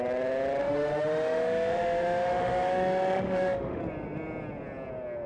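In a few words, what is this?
kart engine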